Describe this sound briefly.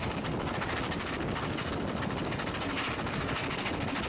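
Steam train running, heard from aboard: steady hiss and running noise with a regular rhythm of beats and wheels on the rails, working up a grade.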